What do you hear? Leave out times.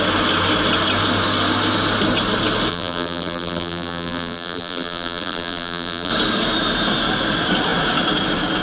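Ford Copa Truck race truck's diesel engine heard from inside the cab, running under way.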